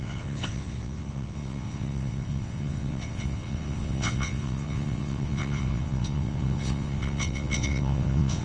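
Steel tool clinking and scraping against the inside of a wheel hub while old bearing parts are worked out. The clinks are scattered and sharp, each with a brief metallic ring.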